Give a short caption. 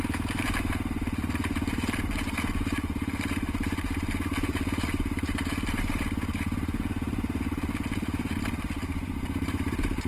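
Dual-sport motorcycle engine running under light throttle on a rough, rocky trail, with crunching and rattling from the tyres and bike over stones.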